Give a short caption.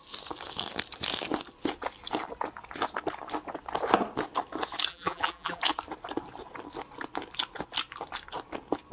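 Close-miked eating of raw marinated prawns: shells cracking and crunching, wet sucking at the meat, and chewing, in a dense irregular crackle that never stops for long.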